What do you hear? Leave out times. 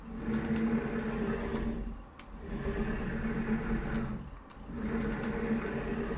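Homemade CNC router's axes jogging under Teknic ClearPath servo motors.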